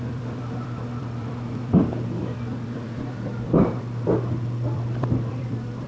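A steady low hum with a few dull thumps over it. The two loudest come about two seconds apart in the middle, with fainter ones after.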